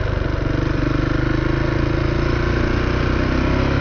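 KTM 690 Enduro's single-cylinder engine running steadily while the motorcycle rides along a dirt road.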